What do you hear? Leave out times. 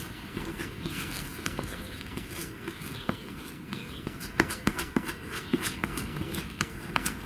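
Torn paper being glued onto a wooden board: a brush scratching and dabbing glue over the paper, paper crinkling and being rubbed flat by hand.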